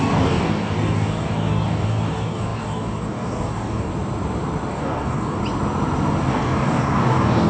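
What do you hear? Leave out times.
Road traffic passing.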